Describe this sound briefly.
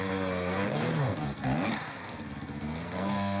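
Two-stroke enduro dirt bike engine revving as it climbs a steep, rutted trail, its pitch rising and falling again and again with the throttle.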